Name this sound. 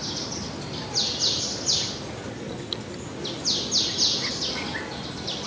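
bird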